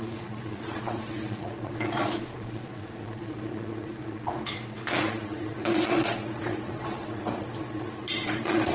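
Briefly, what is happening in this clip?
Small bowls and dishes being set down and handled on a tabletop: irregular clinks and knocks, some in quick clusters.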